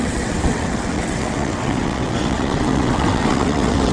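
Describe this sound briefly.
Steady city street ambience: road traffic noise with a constant outdoor hum, with no single sound standing out.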